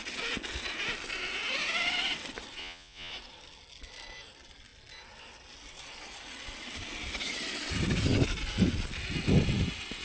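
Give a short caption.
Losi LMT Grave Digger 1/10 RC monster truck driving off on a 2S battery: the brushless motor's whine rising and falling with the throttle over drivetrain and tyre noise.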